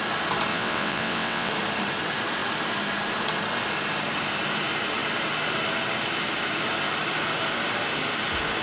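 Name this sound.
3D printer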